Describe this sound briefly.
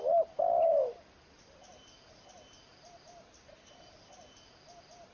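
Spotted dove cooing.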